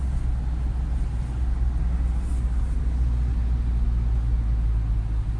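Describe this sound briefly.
Inside the cabin of a 2019 UAZ Patriot on the move, its ZMZ Pro four-cylinder petrol engine and the road noise make a steady low drone.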